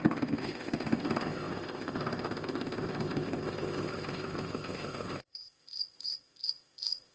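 Small battery-powered DC water pump motor running with a steady buzz; it cuts off abruptly about five seconds in. After that a short, high chirp repeats evenly, about three times a second.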